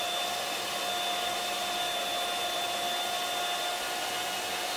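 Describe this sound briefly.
Small electric hand mixer running steadily with a high whine as its beaters whip matcha, sugar and hot water into dalgona foam.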